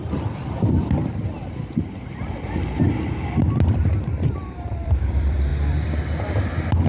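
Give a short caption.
Distant aerial fireworks shells bursting in a steady, irregular series of booms and crackles, with low rumble from wind on the microphone.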